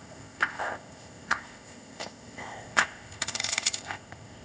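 Ratchet wrench clicking as the Kawasaki KLR650's engine is turned over slowly by hand: a few separate sharp clicks, then a quick run of ratchet clicks about three and a half seconds in.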